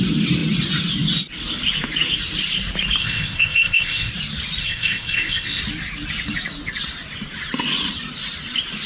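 Outdoor ambience of many small birds chirping and insects buzzing faintly around a plantation clearing, with three quick high-pitched notes of one pitch about three and a half seconds in.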